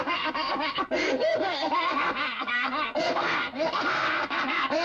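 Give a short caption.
A man laughing in short bursts.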